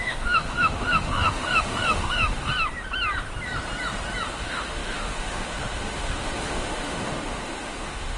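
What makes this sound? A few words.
bird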